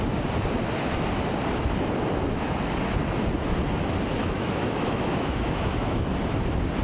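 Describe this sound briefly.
Strong storm wind buffeting the microphone over rough sea surf washing against the shore, a loud, continuous rushing noise heavy in the low end.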